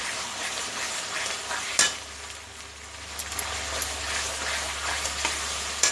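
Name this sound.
frying food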